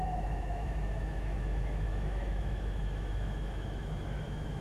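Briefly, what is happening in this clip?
Bangkok MRT metro train running on an elevated track, heard from inside the carriage.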